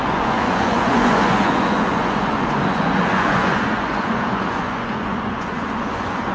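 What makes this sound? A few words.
traffic noise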